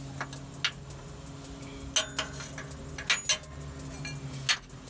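Sharp, irregular metallic clinks of a 22 mm wrench against the oxygen sensor and exhaust parts as it is fitted and worked on the sensor, over a steady low hum.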